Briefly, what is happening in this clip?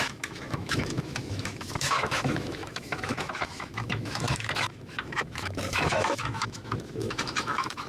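Hand pick tool scraping and clicking as it digs old sealant out of the channel of a plastic Jaguar XK8 headlight housing, with the housing being handled on a wooden workbench: irregular short scrapes and clicks.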